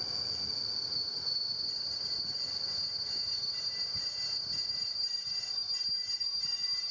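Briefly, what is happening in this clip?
Train passing on the rails.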